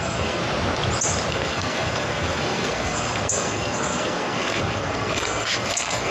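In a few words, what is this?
fillet knife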